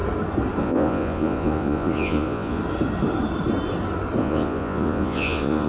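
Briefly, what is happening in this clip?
Rural outdoor ambience: a steady high buzz of insects with a few short bird chirps, over an uneven low rumble.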